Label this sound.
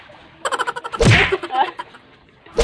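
slap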